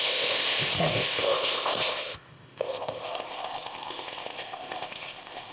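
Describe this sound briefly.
Food sizzling in hot oil in an aluminium pot while a steel ladle stirs it, clinking and scraping against the pot with short metallic rings.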